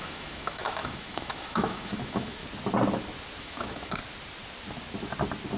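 Light, scattered clicks and taps of an Allen wrench and hands on the riser's metal and plastic frame as the long screws are tightened into the front plate's nuts, a handful of clicks a second or so apart over faint room hiss.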